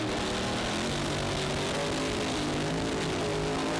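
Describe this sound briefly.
Drag racing car doing a burnout.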